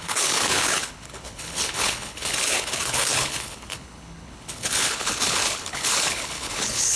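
Tissue paper rustling and crinkling in irregular bursts as it is unfolded and pulled open by hand, with a brief lull about halfway.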